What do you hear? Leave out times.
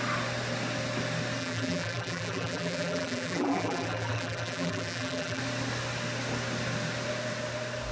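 2012 Haas VF-3 CNC vertical mill running a rigid tapping cycle: a steady machine hum under the hiss of flood coolant.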